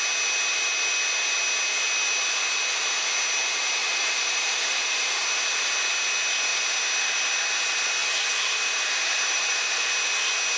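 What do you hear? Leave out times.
Belt sander running steadily, sanding roughly shaped wooden gaff jaws smooth: an even abrasive hiss with a steady high motor whine.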